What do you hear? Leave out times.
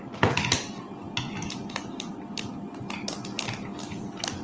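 Plastic Lego pieces being handled: a loose series of light, sharp clicks and taps.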